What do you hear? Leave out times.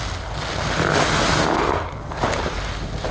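Large sponge full of soapy cleaning solution being squeezed and kneaded in gloved hands: wet squelching and crackling suds, swelling louder with each of several squeezes.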